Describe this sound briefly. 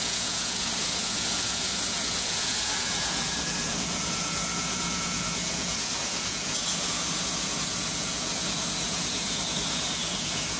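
Automatic wood-handle turning and boring lathe running steadily.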